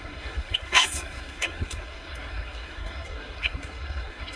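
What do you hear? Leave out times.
Bulbuls give a few short, faint chirps while feeding.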